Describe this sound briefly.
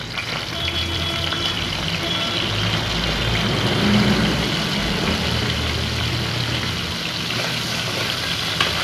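Cauliflower florets frying in hot oil in an aluminium kadai, sizzling steadily, while a metal spatula stirs them, scraping and clicking against the pan now and then.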